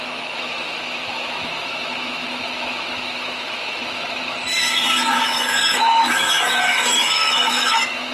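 Table saw running free, then cutting through a bark-covered log section for about three seconds from halfway in, the sound getting louder and harsher, before the blade runs free again.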